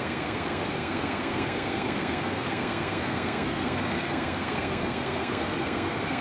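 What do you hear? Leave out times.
Wood-fired cyclone furnace boiler running: a loud, steady rushing noise of the fire and its forced air draft, even throughout with no breaks.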